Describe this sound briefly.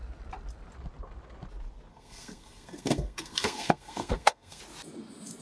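Low rumble of a car cabin while driving.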